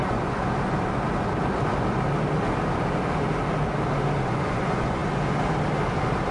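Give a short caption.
Steady running noise of a car driving on a highway, heard from inside the cabin: engine hum with tyre and road noise.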